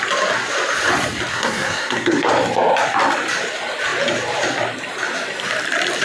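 Wire whisk clinking and scraping around a mixing bowl as egg yolks are whisked while the hot butter, sugar and citrus-juice mixture is added a little at a time to temper them, with a few sharper clinks of a small glass jug.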